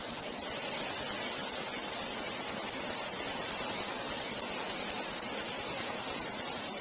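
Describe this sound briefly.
Steady hiss of blowing air, with fast faint ticking running through it, from a laser tattoo-removal handpiece and its air hose pulsing over the skin.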